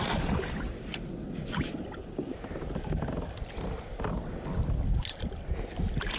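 Wind buffeting the microphone and water slapping against a plastic kayak hull, with a few short sharp clicks and knocks as a small hooked pike is brought alongside.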